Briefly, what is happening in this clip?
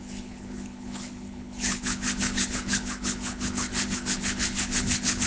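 Hands rubbing and stroking the bare skin of a back close to the microphone: a few scattered strokes.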